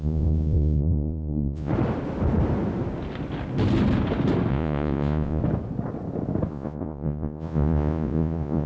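Thunder rumbling in long continuous rolls, swelling louder about four seconds in and again near the end.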